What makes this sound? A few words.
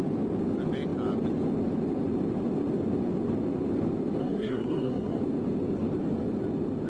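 airplane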